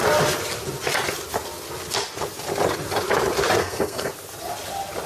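Hands handling a cardboard box and its packing: rustling, with a few sharp knocks about a second and one and a half seconds in.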